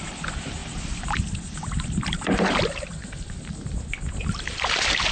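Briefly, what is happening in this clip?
A hooked speckled trout splashing and thrashing at the surface beside a kayak as it is brought in and netted, with water sloshing against the hull.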